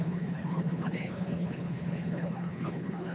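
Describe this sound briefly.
Steady low drone of a moving road vehicle, engine and road noise heard from inside the cabin, with people's voices talking indistinctly in the background.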